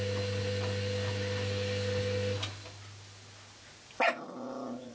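Washing machine motor humming steadily, then falling quiet about two seconds in. About a second and a half later, a Chihuahua gives one sharp bark with a short growling tail.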